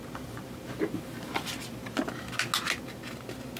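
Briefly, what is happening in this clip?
Scattered light clicks and taps of hard plastic card holders being handled on a tabletop.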